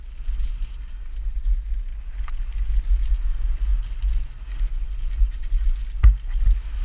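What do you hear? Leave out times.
Mountain bike ridden fast down a dirt woodland trail: a steady heavy rumble of tyres and rushing air, with sharp knocks and rattles from the bike over bumps several times.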